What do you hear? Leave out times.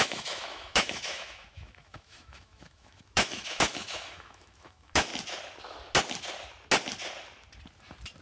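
Pistol shots fired during a practical shooting stage: many sharp reports, often in quick pairs.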